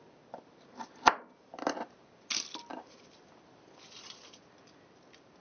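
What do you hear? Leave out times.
Kitchen work sounds: scattered sharp clinks and knocks of a knife, glass bowl, wooden board and metal pot.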